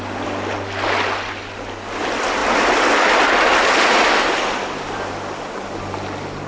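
Ocean surf washing in: a noisy rush that swells to its loudest about three and a half seconds in and ebbs away again, over a faint low steady hum.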